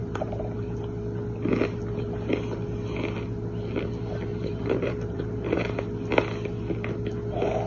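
Crunching and chewing of dried cornstarch 'water chunks', with irregular crunches about every half second to a second starting near one and a half seconds in, over a steady low hum.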